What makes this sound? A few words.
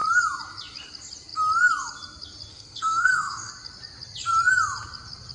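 bird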